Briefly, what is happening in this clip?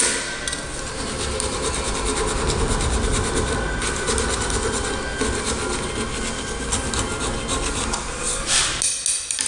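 Hand file rasping back and forth over a silicon bronze weld on a blade held in a bench vise.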